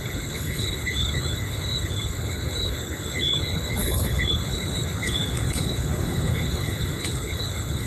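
Outdoor ambience of a steady low rumble, with a chorus of short, repeated high chirps from small night creatures running throughout, and one sharp click about five and a half seconds in.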